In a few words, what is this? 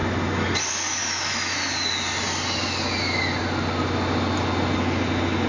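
steam locomotive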